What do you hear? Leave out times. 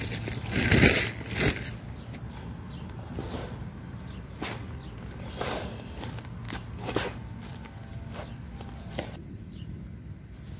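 Gloved hand mixing sand into garden soil in a plastic tub: irregular rustling and scraping of soil.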